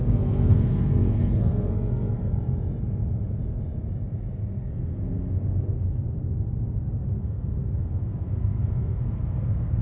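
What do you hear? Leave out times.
Mazda MX-5 Miata driving with the top down, heard from inside the open cockpit.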